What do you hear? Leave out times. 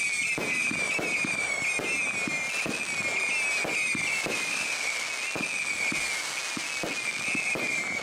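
Fireworks display: a rapid, continuous barrage of shell launches and bursts with crackle.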